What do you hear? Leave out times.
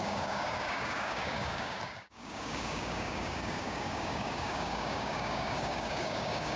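Road traffic going by: articulated lorries and cars passing close, with engine and tyre noise.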